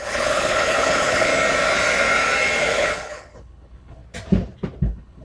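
Handheld blow dryer switched on and blowing steadily for about three seconds to speed the drying of wet watercolour paint, then switched off. A few soft knocks follow as it is set down.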